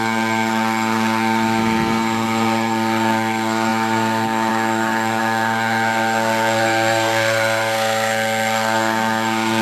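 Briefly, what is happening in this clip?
Small gasoline engine of a hybrid pentacopter drone running steadily in flight, its pitch holding even throughout.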